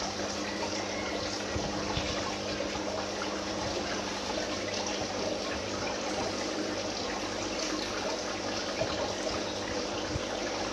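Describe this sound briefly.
Aquarium pump's return flow splashing and trickling steadily into the tank water, with a steady low hum under it.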